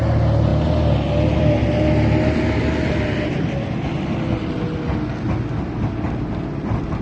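A John Deere tractor's diesel engine runs steadily with a whine while hauling a loaded sugar beet trailer across the field. About three and a half seconds in, this gives way to the more even, distant running of a Vervaet self-propelled sugar beet harvester lifting beet.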